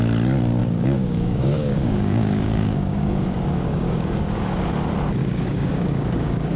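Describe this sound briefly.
Small motorcycle engines running at trail-riding speed.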